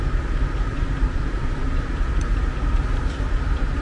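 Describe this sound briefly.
A steady low machine hum carrying a faint high tone, even in level throughout, with a few faint clicks.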